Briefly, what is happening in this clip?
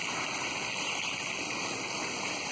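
Steady rush of flowing water, like a stream or river, with a few faint light ticks.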